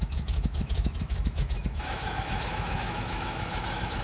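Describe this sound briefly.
Motor vehicle engine running, with a heavy low rumble that swells and drops repeatedly and a fast, even pulsing in the later part.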